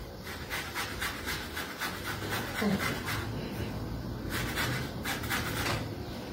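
Lemon peel being grated on a long rasp zester: runs of short, quick scraping strokes, pausing briefly after about three seconds. One brief low sound that falls in pitch stands out about three seconds in.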